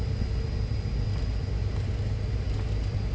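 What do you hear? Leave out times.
ATR 72-500 turboprop heard from the cockpit: a steady, heavy rumble of its engines and propellers.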